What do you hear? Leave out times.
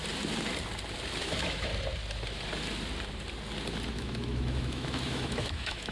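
Two cut tree logs, roped together and pulled by a truck, dragging over dry leaves and brush, heard from on the logs: a steady scraping rustle with frequent twig snaps and crackles over a low rumble.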